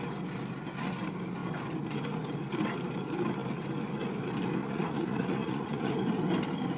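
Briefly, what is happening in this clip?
Machine-driven earth auger boring a stump hole through rock, with the carrier machine's engine running steadily under load. A few short knocks come from the rock and soil as the auger grinds in.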